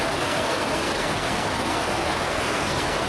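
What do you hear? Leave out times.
Steady, unbroken rushing of flowing creek water.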